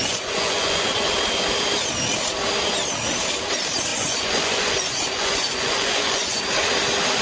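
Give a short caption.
Jobsite table saw running and cutting bridle-joint slots in a piece held on end against the fence.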